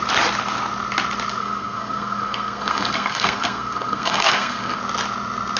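Cardboard cracker box handled and turned over in the hands: fingers scuffing and rubbing on the cardboard, with one louder knock about two-thirds of the way through, over a steady background hum.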